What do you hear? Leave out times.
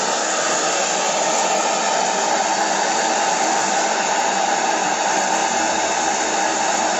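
PMR V-twin double-acting oscillating model steam engine running fast on steam from a Saito BT1L boiler: a loud, steady hissing whir with no clear beat.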